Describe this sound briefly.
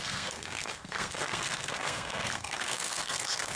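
Baking paper crinkling and rustling as it is peeled off the back of a warm sponge cake sheet.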